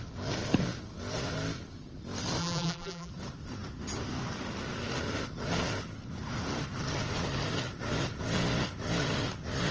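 An engine running, its level rising and falling every second or two.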